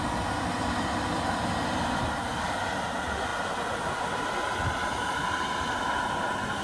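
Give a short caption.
Heavy diesel trucks labouring up a steep grade while hauling a wind-turbine blade.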